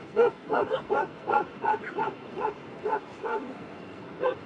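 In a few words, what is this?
dog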